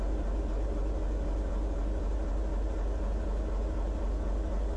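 Diesel engine of a TEM2 shunting locomotive running steadily under heavy load at the fifth controller position, a deep even drone heard from inside the cab. The engine is loaded into a water rheostat at about 400 kW, its speed slightly low for the notch.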